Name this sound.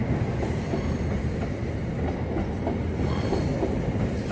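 train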